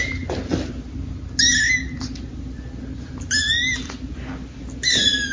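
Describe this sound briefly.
Young kitten meowing loudly and over and over.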